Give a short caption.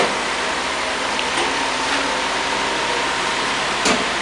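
Heat shrink tunnel with its blower and cooling fan running, a steady rushing noise with a faint hum.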